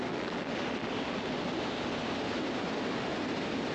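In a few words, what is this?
kite whistle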